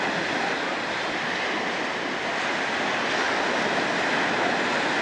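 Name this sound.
ocean waves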